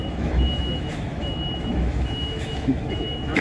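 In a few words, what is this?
bus engine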